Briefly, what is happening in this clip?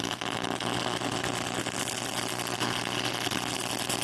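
High-current electric arc burning in a pool of molten rock salt: a steady buzz with a crackling hiss.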